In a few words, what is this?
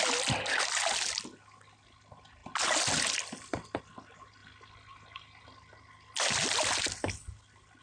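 fish splashing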